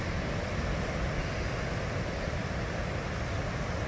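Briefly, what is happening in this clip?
Ocean surf breaking and washing over a rocky shoreline: a steady, continuous rush of water with a deep low rumble.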